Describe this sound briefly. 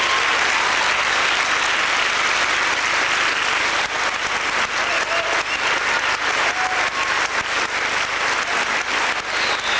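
A large audience applauding: a long, steady round of clapping that breaks out at once.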